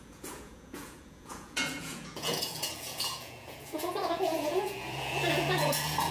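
Kitchen clatter of a metal pot and utensils being handled: a few separate clinks at first, then a busier run of knocks and rattles from a little over one and a half seconds in.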